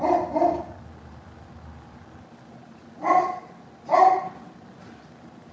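A dog barking: three quick barks, then two more a few seconds later.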